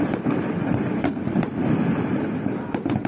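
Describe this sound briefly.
Fireworks display.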